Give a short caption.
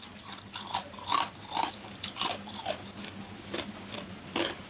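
Ice cubes being crunched and chewed close to the microphone, with a metal spoon clinking and scraping against a glass mug as ice is scooped out. A steady high-pitched whine runs underneath.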